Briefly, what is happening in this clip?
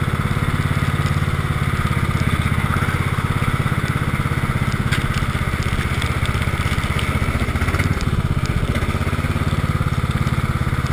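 Cub Cadet XT1 lawn tractor's engine running steadily under load as its front blade pushes heavy snow.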